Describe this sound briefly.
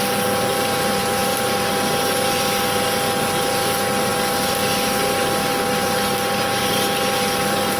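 Steady mechanical whirr with a constant hum, unchanging throughout: a cine film projector running.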